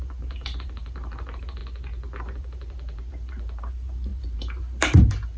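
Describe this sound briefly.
Drinking from a plastic water bottle: faint swallowing and small crinkling clicks of the plastic.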